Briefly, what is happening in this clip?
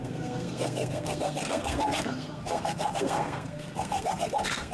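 Hand saw cutting through the plastic case of a sealed (dry) motorcycle battery along the lid seam, in rapid short back-and-forth strokes that pause briefly a few times.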